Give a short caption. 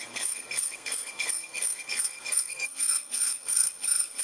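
Metal lathe cutting a recess inside a cast-iron pillow-block bearing housing with a small internal boring tool: a steady scraping cut with a high whine.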